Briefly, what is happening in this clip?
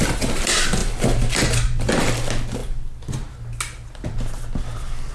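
Trading cards and their wrappers being handled on a table.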